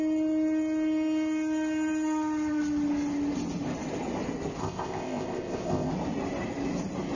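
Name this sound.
train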